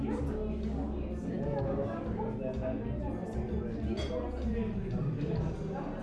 tea, cafe Čajek, slovenska ulica, maribor - one of the afternoons
Maribor, Slovenia, 8 January 2015